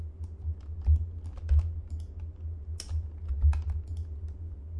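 Computer keyboard keys being pressed in an irregular run of taps, some strokes landing with a dull thud.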